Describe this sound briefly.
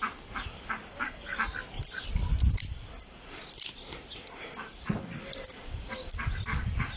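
Butterfly knife being flipped and twirled: irregular sharp metallic clicks and clacks as the handles swing around the pivots and knock against the blade and each other. Low rumbles come in between at times.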